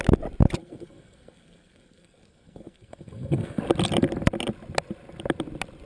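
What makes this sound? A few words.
underwater water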